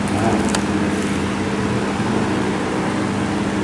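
Steady background hum and noise with a constant low droning tone, like distant traffic or a running fan, and a couple of faint ticks in the first second.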